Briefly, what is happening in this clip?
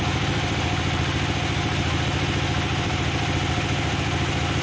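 Band sawmill running and cutting lengthwise through a large mahogany log: a steady machine drone with the hiss of the blade in the wood.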